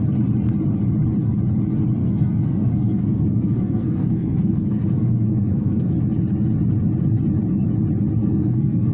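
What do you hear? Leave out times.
Steady cabin noise of a Boeing 777 in flight, heard inside the cabin near the wing: the jet engines and the airflow make a deep, even rumble.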